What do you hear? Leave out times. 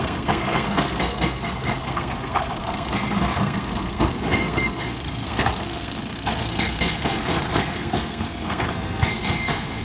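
Diesel excavator engines running under load.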